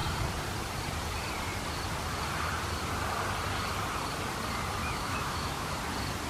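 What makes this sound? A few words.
cricket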